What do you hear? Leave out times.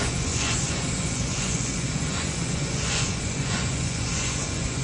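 A gas torch hisses steadily as it heats a steel strip.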